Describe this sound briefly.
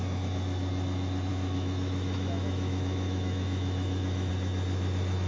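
Electric mini floor mill running steadily under load as dried red chillies are fed into it: a loud, unchanging machine hum.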